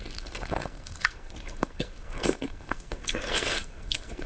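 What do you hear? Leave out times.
Close-miked eating of thick noodles in a spicy sauce: wet slurping and chewing, with irregular mouth smacks and clicks.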